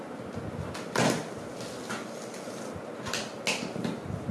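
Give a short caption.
Cardboard product box being handled and opened by hand.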